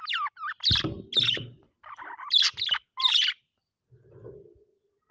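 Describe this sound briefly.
Budgerigars chirping and chattering in short, quick clusters of high notes.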